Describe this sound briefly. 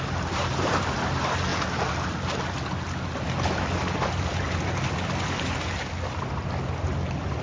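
Steady low hum of a ship's diesel engine across harbour water, over a haze of water and light wind noise, with a few faint knocks.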